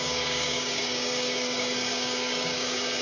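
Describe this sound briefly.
CNC router spindle running at a steady pitch while its bit routes a curved profile through a white board sheet, a constant whine over the noise of the cut.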